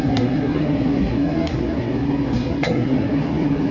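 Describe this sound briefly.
A track machine's engine running steadily close by, with a constant hum.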